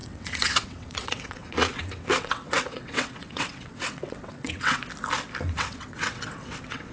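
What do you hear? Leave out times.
Close-up eating sounds of a person chewing rice and curry eaten by hand: many small wet clicks and smacks.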